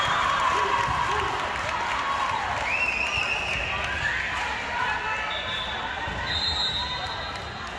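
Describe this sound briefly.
Busy indoor volleyball gym: volleyballs being struck and bouncing on the hardwood court, with players' voices echoing around the hall. Brief high-pitched squeaks cut through now and then.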